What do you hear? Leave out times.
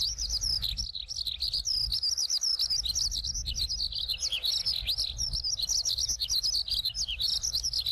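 A lark singing: a long, unbroken stream of rapid, high twittering and warbling notes, with a low rumble underneath.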